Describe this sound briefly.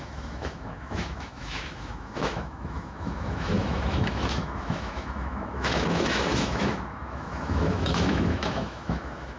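Dried towels being pulled by hand out of a tumble dryer drum: irregular rustling and dragging of fabric with a few light knocks.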